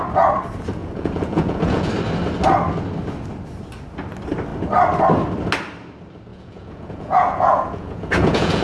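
A dog barking in short bouts every two to three seconds. Between the barks come scraping and a few sharp knocks of a steel post extension sleeve being worked down into a steel fence post.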